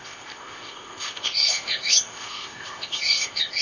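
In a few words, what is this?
finch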